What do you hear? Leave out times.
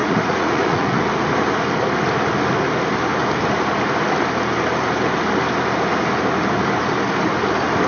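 Steady rushing of wind and water from a boat cruising slowly along a canal.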